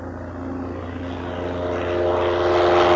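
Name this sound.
propeller airplane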